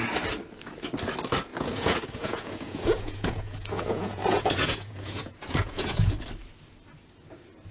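Cardboard toy box handled and slid across a desk: irregular scraping and rustling of cardboard with a few knocks, the loudest a thump about six seconds in, stopping about six and a half seconds in.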